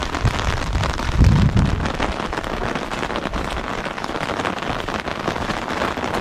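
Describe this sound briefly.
Steady rain falling on surfaces, a dense hiss of fine drops, with a few low thumps.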